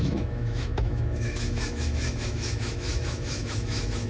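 Rolling pin (belan) rolling out a potato-stuffed paratha on a rolling board: a knock about a second in, then quick, repeated back-and-forth rubbing strokes.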